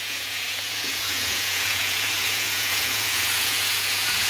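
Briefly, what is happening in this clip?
Cornflour-coated chicken cubes frying in a non-stick pan, a steady hiss that slowly grows a little louder as the chicken crisps.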